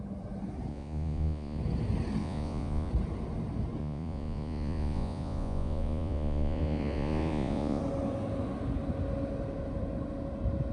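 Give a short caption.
ScotRail Class 170 Turbostar diesel multiple unit pulling into a station platform and passing close by, its engines running and the noise building as it draws alongside.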